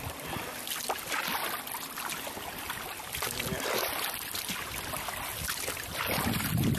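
Wooden double-bladed kayak paddle dipping into the water on alternate sides, with a splash and trickle every second or two as the blades enter and drip. Near the end there is a low rumble of wind buffeting the microphone.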